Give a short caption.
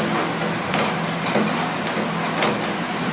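Fingertips patting liquid foundation onto the face close to the microphone.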